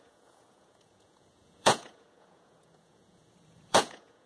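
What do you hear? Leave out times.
Ruger SR1911 pistol firing 230-grain .45 ACP rounds.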